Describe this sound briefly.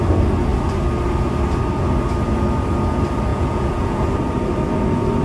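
Running noise of a Seibu 001-series Laview limited express train heard from inside the car.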